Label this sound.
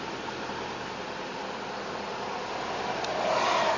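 wind noise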